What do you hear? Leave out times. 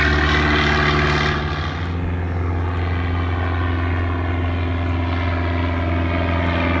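Float plane's piston engine and propeller droning steadily as it flies low overhead.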